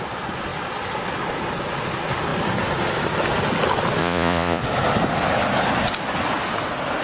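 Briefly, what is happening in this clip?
Flash flood debris flow, a churning front of mud, logs and brush, rushing down a desert wash, its rushing noise growing steadily louder as it arrives and surges past.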